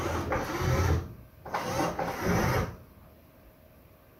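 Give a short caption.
Bambu Lab AMS feeder motor driving the newly inserted filament through its feed tubes.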